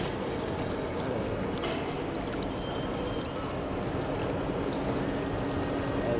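Live-steam model sternwheeler steamboat running full ahead, its steam engine and stern paddle wheel turning and churning the water in a steady mechanical, watery noise.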